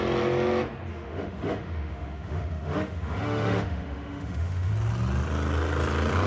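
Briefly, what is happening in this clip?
A monster truck's supercharged V8 engine revs hard again and again during a freestyle run.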